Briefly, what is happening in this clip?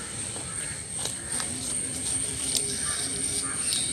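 Scattered bird calls over a steady high-pitched whine, with a few faint clicks.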